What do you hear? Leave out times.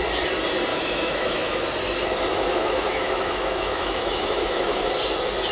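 Handheld electric hair dryer blowing steadily, a constant airy hiss, aimed at a wet dog's coat after a bath. A few faint clicks come now and then.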